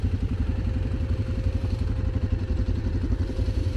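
Quad bike (ATV) engines idling steadily while stopped, a rapid even low pulsing with a faint steady tone above it.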